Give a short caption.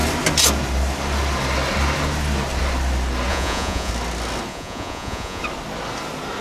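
Engine of a 1954 Renault R2067 Goelette military truck running on a test drive.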